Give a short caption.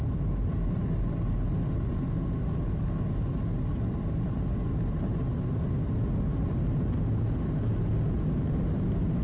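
Steady loud roar of a Boeing 737's jet engines and rushing air, heard inside the cabin, deep and even throughout, with a faint steady tone above it.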